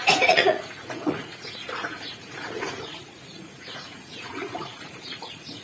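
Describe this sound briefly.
Long wooden paddle stirring a big aluminium pot of thick halim, the wheat-and-meat porridge sloshing in irregular strokes, with bird calls in the background.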